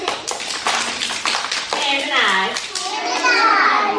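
Hand clapping: a quick run of claps, about five a second, for the first two seconds, followed by young children's voices.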